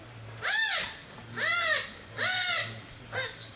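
An animal calling over and over, about once a second: short clear calls that rise and then fall in pitch, with a faint steady low hum underneath.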